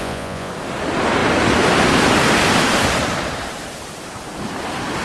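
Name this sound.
sea waves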